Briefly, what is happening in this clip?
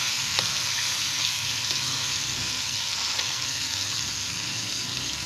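Chopped capsicum and green chillies sizzling in hot oil in a metal wok, a steady frying hiss, while a steel spoon stirs them with a few light taps and scrapes against the pan.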